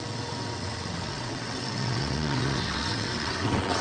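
Handheld power grinder running steadily against sheet-steel body panel, cleaning it down to expose the spot welds. A high whine rides over a dense hiss, and the sound grows heavier under load from about a second in.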